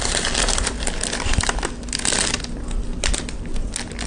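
Crinkling and rustling of a clear cellophane bag and gold crinkle-cut paper shred as a wrapped item is lifted out of a gift box, in irregular crackles with louder bunches a little past halfway and near the end.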